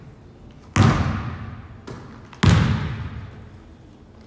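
A basketball bouncing twice on a hardwood gym floor, each bounce a sharp thud with a long echo that fades over more than a second.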